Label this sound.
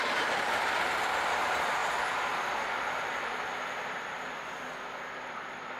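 train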